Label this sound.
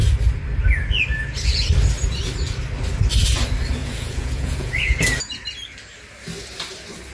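bird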